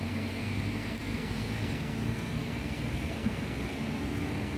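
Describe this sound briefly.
Steady road traffic noise: the engines of passing buses and other vehicles humming and rumbling.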